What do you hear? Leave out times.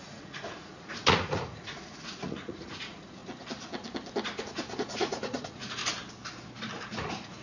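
Brush pen drawing on paper.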